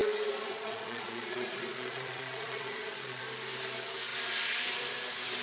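Electric model trains running on the layout's track: a steady motor hum with wheels clicking and rumbling on the rails. About four seconds in, a rush of wheel noise swells as a train passes close by.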